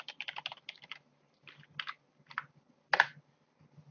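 Typing on a computer keyboard: a quick run of about eight keystrokes in the first second, then a few scattered clicks, the loudest a little after three seconds in.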